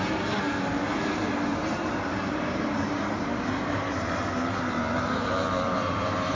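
Racing 50 hp outboard engines on tunnel hull powerboats running flat out, several engines at once, a steady whine whose pitch drifts up and down as the boats race.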